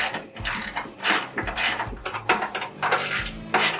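Hand ratchet clicking in repeated back-and-forth strokes, about two to three a second, as nuts are snugged down on the bolts of a steel cargo rack.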